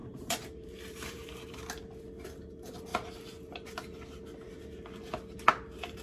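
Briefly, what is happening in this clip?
Peeling the paper wrapper off a tube of refrigerated biscuit dough.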